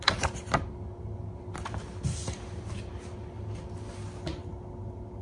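Paper and fingers handled right against the recording device's microphone: a quick run of sharp clicks near the start, then two stretches of rustling, over a steady low hum.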